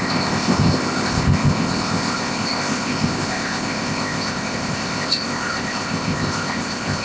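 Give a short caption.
Heavy recovery truck's diesel engine running steadily as it moves off, towing a broken-down Scania OmniDekka double-decker bus on its underlift.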